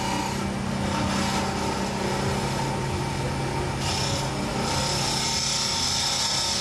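Wood lathe motor humming steadily while a small hand-held blade cuts through the spinning stub at the finial end of a wooden pen to part it off. The high hiss of the cut grows stronger about halfway through.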